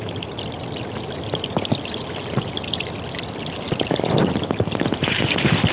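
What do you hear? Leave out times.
Shallow forest stream trickling and gurgling over fallen logs and debris.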